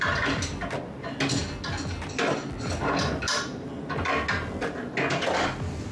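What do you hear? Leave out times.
Metal objects clinking and knocking together irregularly, about a dozen sharp strikes, several with a short ring.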